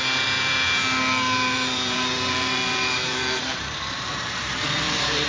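Power tool cutting, a steady whine over a rasping hiss that eases about two-thirds of the way through.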